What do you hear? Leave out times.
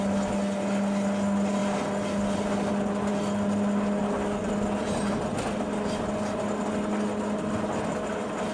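Electric suburban train heard from the driver's cab: the traction motors whine with steady tones that rise slowly in pitch as the train accelerates, over the running noise.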